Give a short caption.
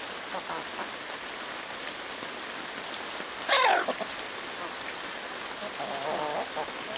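Hens clucking and squawking as they crowd in to peck at an ear of corn held out by hand.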